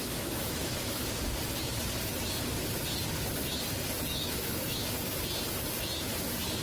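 Steady outdoor background hiss, with a faint high-pitched call repeating about eight times, roughly every half second, from about two seconds in until near the end.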